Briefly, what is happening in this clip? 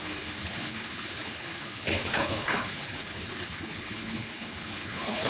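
Bitter gourd and egg omelette frying in oil in a non-stick pan over low heat, a steady sizzle.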